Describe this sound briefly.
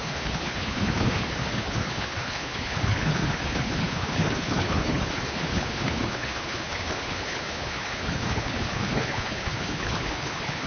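Heavy rain falling steadily on a sheet-metal roof.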